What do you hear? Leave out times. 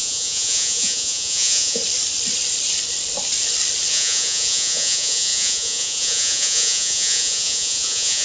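Julienned carrots, spring onions and bell pepper strips sizzling in hot oil in a stainless-steel wok, a steady hiss as they stir-fry.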